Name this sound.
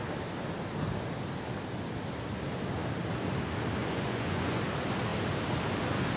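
stream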